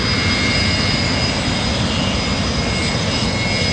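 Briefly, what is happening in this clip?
Private jet's twin rear-mounted jet engines on the takeoff roll.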